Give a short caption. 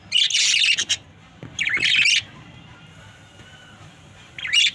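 Budgerigars chirping and chattering in short high-pitched bursts.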